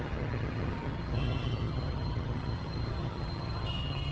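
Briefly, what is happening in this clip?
Busy city street traffic heard from above: a steady mix of engines and tyres with frequent short vehicle horn toots.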